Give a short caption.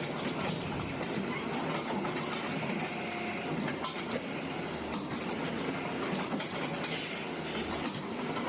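Caterpillar 320C excavator's six-cylinder diesel engine running steadily under load as the hydraulic boom and arm work, with scattered knocks and clanks from the machine.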